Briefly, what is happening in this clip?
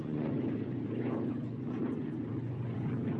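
North American T-6/Harvard trainer's nine-cylinder Pratt & Whitney R-1340 Wasp radial engine and propeller running steadily in a display pass.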